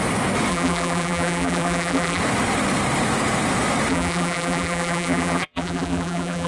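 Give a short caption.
Fire engine diesel engines running steadily, a loud, dense mechanical noise with a deep low rumble that is heavier through the first part.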